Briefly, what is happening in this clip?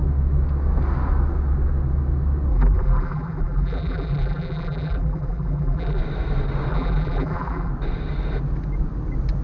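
A car's engine and road noise heard from inside the moving cabin.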